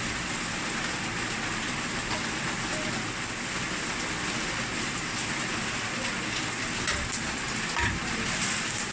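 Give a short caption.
Cooking oil heating in a stainless steel pan on medium heat.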